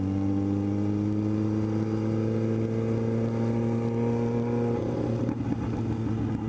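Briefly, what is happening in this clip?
Yamaha XJ6 inline-four motorcycle engine heard from the rider's seat while riding at low town speed.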